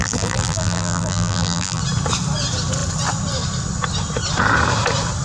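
Long-tailed macaque giving one short call about three-quarters of the way through, with a few sharp ticks scattered before it, over a steady low rumble.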